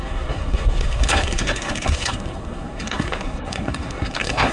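Mountain bike knocking and rattling on concrete steps as it is ridden slowly down them, a scatter of sharp clicks and knocks with a louder knock near the end. Wind rumbles on the microphone in the first two seconds.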